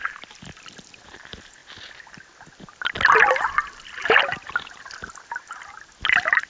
floatng a hydrophone, Rovinj
catching wave sounds on the rocks